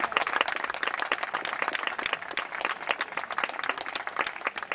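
Audience applauding, with one person's hand claps loud and close over the rest of the crowd.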